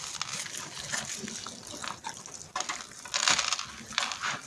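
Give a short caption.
Hands pressing coarse salt into raw beef rib steaks on a wooden cutting board: irregular small clicks, rubs and handling noises, broken by a few short gaps.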